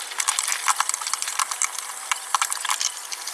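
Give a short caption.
Light clicks and taps of small metal clock parts and hand tools being handled on a pendulum clock's brass movement, coming irregularly in clusters.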